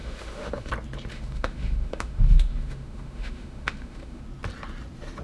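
Light handling noises: scattered small clicks and rustles from a plastic snack wrapper and a paper guide being handled, with one dull thump about two and a half seconds in.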